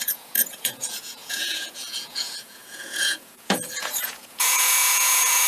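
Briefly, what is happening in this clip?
Steel scribe scraping along a knife blade's edge in short, irregular strokes, marking the centre line before the edge bevels are ground.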